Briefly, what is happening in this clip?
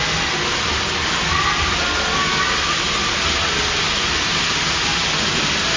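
N gauge model trains running on the layout's track: a steady, even rolling hiss from wheels on rail.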